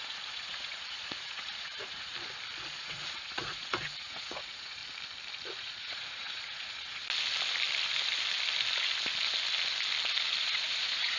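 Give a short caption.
Ground beef, bacon and burger patties sizzling in frying pans over a campfire, with a spatula stirring and scraping.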